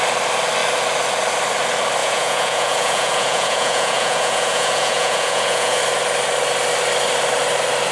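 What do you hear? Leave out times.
International 1460 Axial-Flow combine harvesting soybeans: its diesel engine and threshing machinery run at a steady drone.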